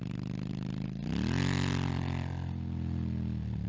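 Motorcycle engine running, revving up about a second in and then holding at the higher revs.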